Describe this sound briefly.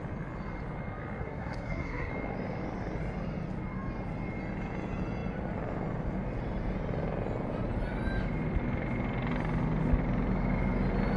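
Several helicopters flying over together.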